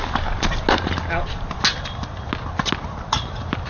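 A tennis serve: one sharp, loud crack as the racket strings strike the ball. Several fainter sharp knocks follow at irregular intervals over the next few seconds.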